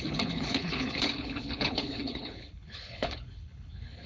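Plastic wheels of a baby's ride-on toy rolling over a hard, smooth store floor: a steady rumble with several sharp clicks and knocks, getting quieter about halfway through.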